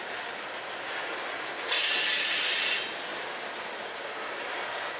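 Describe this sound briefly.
Freight train hopper cars rolling past, a steady clatter and rumble of wheels on rail.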